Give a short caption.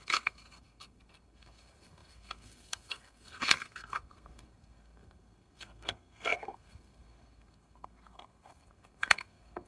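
Small plastic containers clicking open and glitter, sequins and beads being shaken and poured into a glass bowl of slime ingredients.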